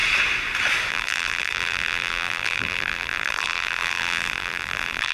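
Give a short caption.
Hockey skate blades scraping and carving across the ice, with sharp clacks of sticks and puck several times.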